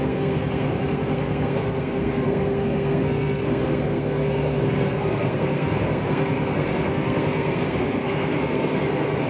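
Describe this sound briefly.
KRD diesel railcar under way, heard from inside the carriage: the diesel engine drones steadily with a few held tones, over the noise of the wheels rolling on the track.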